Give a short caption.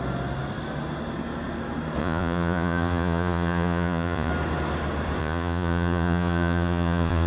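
Kubota tractor's diesel engine running steadily under load while it ploughs through a flooded paddy, with water and mud splashing around the wheels.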